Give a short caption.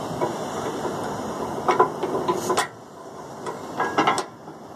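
Homemade double can crusher running: its 90-volt DC permanent-magnet motor and worm gear, powered from 36-volt golf-cart batteries, drive the rams back and forth with a steady mechanical running noise and scattered metal clanks.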